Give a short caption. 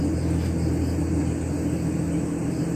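Crickets chirping in repeated short trains over a steady low hum.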